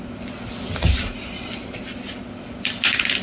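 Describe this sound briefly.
Paper pages of a picture book being turned by hand.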